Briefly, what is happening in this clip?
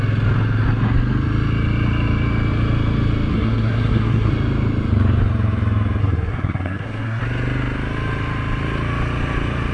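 ATV engine running as the quad rides along a dirt trail, its revs rising and falling with the throttle.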